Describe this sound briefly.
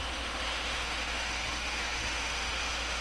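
Random orbital sander running steadily with a high whine while buffing the excess finish off small wooden box panels held against its pad.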